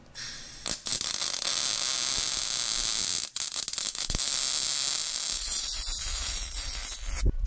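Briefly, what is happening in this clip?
Arc welding steel overhead.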